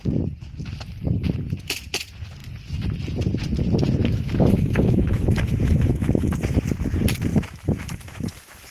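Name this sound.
footsteps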